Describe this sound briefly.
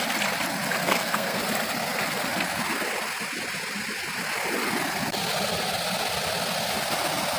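Small monsoon-fed forest stream rushing and splashing over rocks in a little cascade, a steady water noise that grows louder as it goes on.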